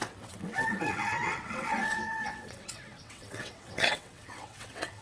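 A rooster crowing once: a drawn-out call starting about half a second in and lasting about two seconds. A few sharp taps follow, the loudest about four seconds in.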